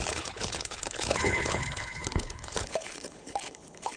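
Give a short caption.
Cardboard advent calendar doors being torn open and holographic foil and tiny wrapped gift boxes crinkled and rustled by hand: a dense run of crinkles, rips and small taps.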